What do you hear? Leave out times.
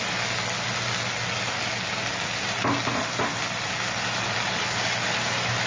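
Fresh gongura (sorrel) leaves sizzling steadily in hot oil in a kadai as a steel ladle stirs them.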